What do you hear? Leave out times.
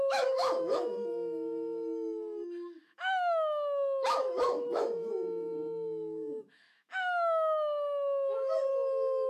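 Rottweiler howling.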